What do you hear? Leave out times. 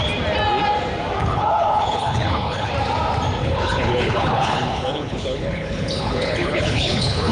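Sounds of a basketball game in a large, echoing gymnasium: overlapping, indistinct voices of spectators and players, with a basketball bouncing on the hardwood floor.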